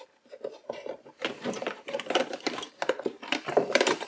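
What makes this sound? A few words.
plastic case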